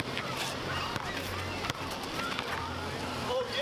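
Steady hum of city traffic on an outdoor basketball court, with a few short knocks of a ball bouncing on the asphalt during a drive to the basket. A brief pitched call or squeak comes near the end as the hum fades.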